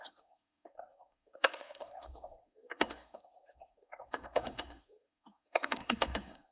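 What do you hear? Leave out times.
Typing on a computer keyboard.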